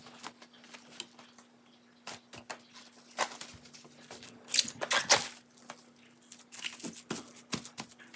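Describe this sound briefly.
Plastic cling film crinkling and rustling as it is stretched and smoothed over a bamboo sushi rolling mat, with scattered light taps and clicks.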